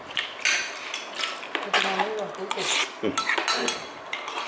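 Eating utensils clinking and scraping against bowls and dishes during a meal, in irregular light clicks.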